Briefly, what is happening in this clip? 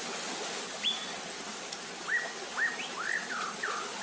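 Steady flowing water, with short bird chirps and call notes scattered throughout, some in quick runs of repeated notes.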